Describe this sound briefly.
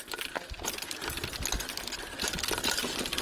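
Bicycle rattling and clattering as it rolls fast down a steep dirt trail over roots. The rattle grows louder and busier as it picks up speed.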